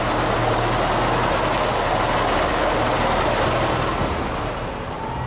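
A vintage Mercedes-Benz saloon car driving past, its engine and tyres swelling in loudness to about two and a half seconds in and then fading away.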